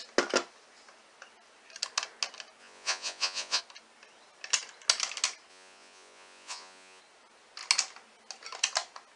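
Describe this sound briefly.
Hard plastic toy train being handled, its plastic parts clicking and clacking against each other in short clusters with brief pauses between.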